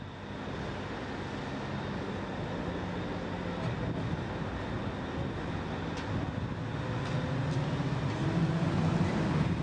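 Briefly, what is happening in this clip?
Heavy diesel engine of construction machinery running steadily under load.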